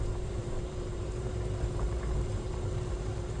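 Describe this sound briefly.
Steady low rumble and hum from a pot of water heating on a portable stove, with a candle jar standing in the water to melt its wax.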